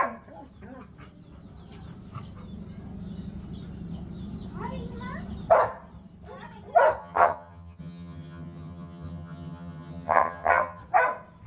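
Labrador barking in short bursts: one bark about five and a half seconds in, two more a second later, and three quick barks near the end.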